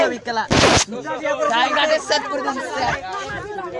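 Several people talking over one another, with one short, loud burst of noise just under a second in.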